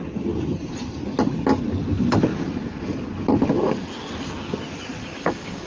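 Kayak paddling: the paddle blades dip and splash in the water, with several sharp knocks of the paddle against the kayak's hull.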